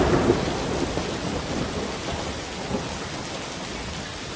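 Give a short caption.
Steady rain hissing.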